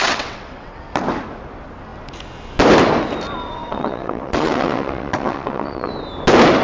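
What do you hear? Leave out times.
Fireworks shells bursting overhead.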